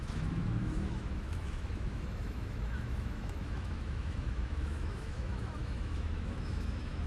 Gdańsk, Polska - Kunszt Wodny 1
Dźwięk nagrany podczas Pikniku realizowanego przez Instytut Kultury Miejskiej przy Kunszcie Wodnym